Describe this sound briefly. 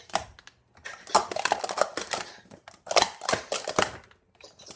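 Plastic sport-stacking cups clattering as they are rapidly stacked up and brought back down.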